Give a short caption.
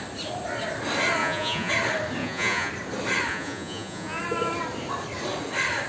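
Crows cawing: a string of short, harsh calls, some coming in quick runs.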